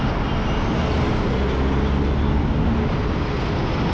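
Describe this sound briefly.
Motorcycle riding through city traffic, heard from the rider's camera: steady engine and road noise with wind rushing over the microphone.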